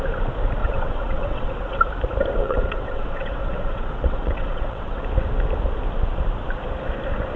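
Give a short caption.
Muffled underwater sound picked up by a camera held under the sea.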